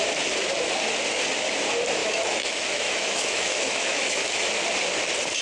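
Steady hiss with a few sharp crunches of footsteps on loose rock rubble, the last ones near the end.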